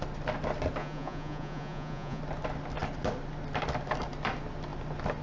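Scattered light clicks and knocks of a cardboard figure box being turned over and handled, the sharpest about three and four seconds in, over a steady low hum.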